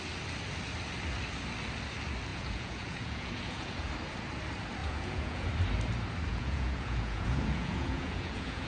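Steady city street noise: a continuous hiss of traffic, with a low vehicle rumble growing louder about five and a half seconds in.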